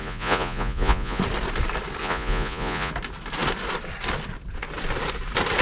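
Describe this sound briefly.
Plastic crinkling and rustling: a dense run of small crackles that starts suddenly.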